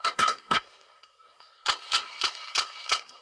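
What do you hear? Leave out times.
Paintball markers firing.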